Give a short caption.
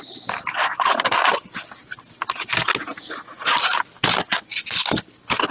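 Cardboard trading-card hobby box being handled and opened by gloved hands: irregular scraping and rustling of cardboard with scattered sharp clicks.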